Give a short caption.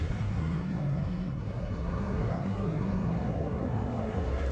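Motorcycle engine being run hard around a tight track: its pitch climbs as it accelerates out of each corner and drops back as it slows for the next, several times over, against steady wind rush.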